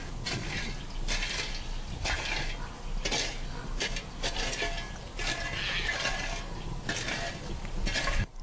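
Cooking utensils knocking, clinking and scraping against a pot or pan, with a sharp knock about once a second. The sound cuts off abruptly shortly before the end.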